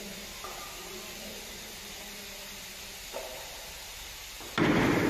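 A steady faint hiss, then a sudden loud bang near the end that dies away over about half a second, from work on the frame-straightening bench.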